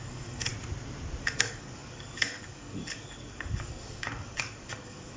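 Kitchen knife slicing carrot on a plastic cutting board: a series of irregularly spaced sharp taps as the blade cuts through and strikes the board, the loudest near the end.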